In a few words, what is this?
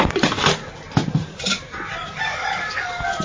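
chicken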